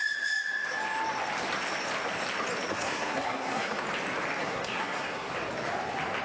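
Horse-drawn steam fire engine's steam whistle blowing one steady high note for about a second and a half, then audience applause.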